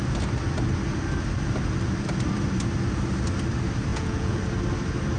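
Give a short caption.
Cabin noise of a Boeing 787-9 taxiing after landing: a steady low rumble of the idling engines and rolling wheels under a faint steady hum.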